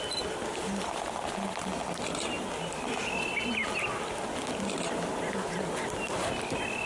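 Male lions feeding on a buffalo carcass: irregular wet crackling and crunching as they tear and chew meat and hide. A bird chirps a few short whistled notes in the background.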